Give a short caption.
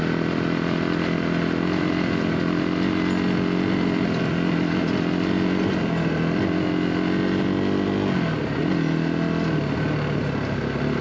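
Off-road vehicle engine running steadily under way.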